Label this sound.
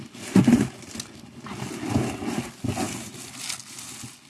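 bubble wrap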